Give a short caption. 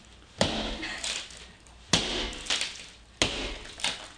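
Drywall being smashed open with a hammer.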